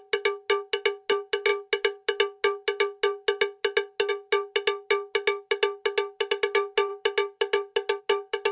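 A background track of short, pitched percussion hits on one steady note, repeating quickly and evenly at about five strikes a second.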